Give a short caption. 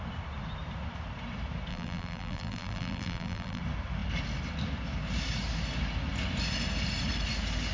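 2M62U twin-section diesel locomotive approaching and passing, its two-stroke diesel engines running with a low rumble that grows steadily louder.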